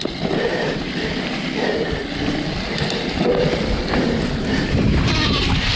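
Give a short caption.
Mountain bike riding singletrack: tyres rolling over dry leaves and packed dirt, with scattered clicks and rattles from the bike.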